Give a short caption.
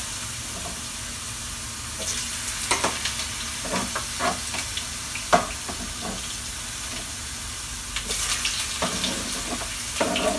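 Hot vegetable oil sizzling in a frying pan as batches of raw cut potato sticks are dropped in.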